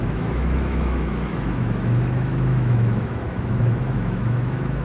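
A low, steady motor rumble that swells a little in the middle.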